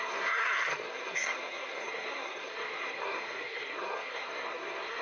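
The 286 PC's speaker gives a short POST beep about half a second in, as the Phoenix BIOS finishes its power-on self-test. Under it runs the steady hum and hiss of the running computer.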